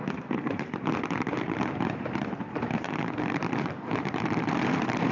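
Aerial firework shells bursting in a finale barrage: a dense, continuous run of overlapping booms and crackles with no gaps, growing louder about four and a half seconds in.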